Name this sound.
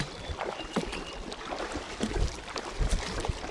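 kayak paddle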